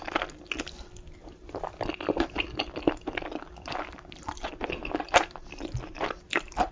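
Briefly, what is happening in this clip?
Close-miked eating of instant noodles in black bean sauce: chewing and slurping with many small wet clicks.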